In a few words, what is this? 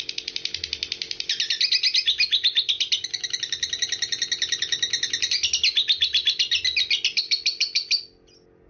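lovebird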